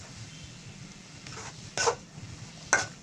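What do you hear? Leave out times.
A flat metal spatula stirring a bubbling sugar mixture in an aluminium kadai over a faint sizzle. It gives several sharp scrapes and knocks against the pan.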